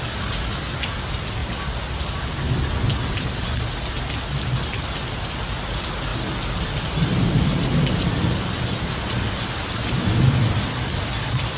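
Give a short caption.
Heavy rain pouring down in a steady, dense hiss.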